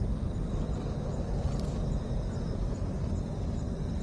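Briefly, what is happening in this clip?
Steady low outdoor rumble.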